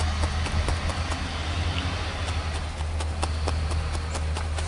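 Felting needle stabbing repeatedly through wool fibre and knitted sweater into a foam pad beneath: a quick, even series of light ticks, about three or four a second, over a steady low hum.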